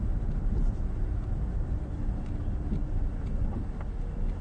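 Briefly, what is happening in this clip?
Low, steady rumble of a car's engine and tyres at slow driving speed, picked up from inside the car.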